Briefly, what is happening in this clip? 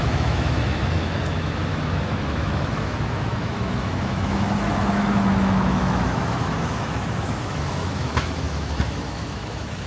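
City street traffic with engines running.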